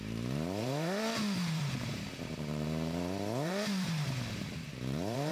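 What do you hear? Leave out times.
Kawasaki Z750 four-cylinder engine with an Arrow slip-on exhaust. The bike passes at speed.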